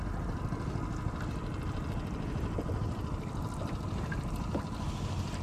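Water sloshing and lapping against the side of a small boat, with wind rumbling on the microphone and a few faint knocks.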